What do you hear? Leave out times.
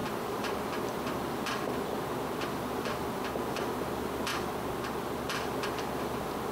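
Marker pen writing on a whiteboard: faint, irregular short taps and squeaks of the pen strokes.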